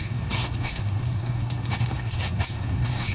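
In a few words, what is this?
vegetable peeler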